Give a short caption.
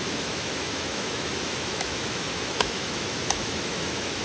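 Kindling sticks being split and snapped by hand.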